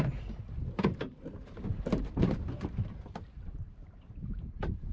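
Several knocks and bumps against a plastic fishing kayak as the landed fish and a rod are handled on board, over steady wind and water noise.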